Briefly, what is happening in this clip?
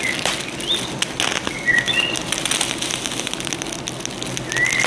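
Small birds chirping in short rising calls, over a dense run of sharp crackling clicks.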